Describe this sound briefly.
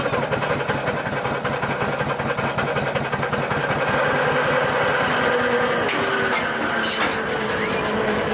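Small narrow-gauge rail vehicle running along the track, giving a steady rumble with scattered sharp clicks from the wheels. Riders' voices can be heard underneath.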